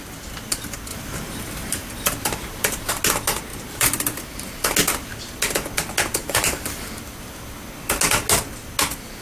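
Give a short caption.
Computer keyboard being typed on, key clicks coming in short irregular bursts with pauses between them.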